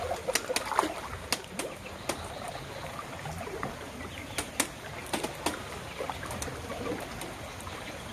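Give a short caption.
Pond water sloshing and splashing as men wade and haul a seine net through the shallows.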